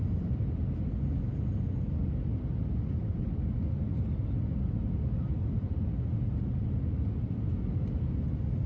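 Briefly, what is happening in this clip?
Steady low rumble inside the cabin of an easyJet Airbus A320-family airliner on approach, from the jet engines and the airflow past the fuselage, heard from a window seat over the wing.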